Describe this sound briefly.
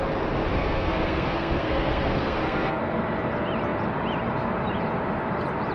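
Boeing 787-9 Dreamliner jet engines running.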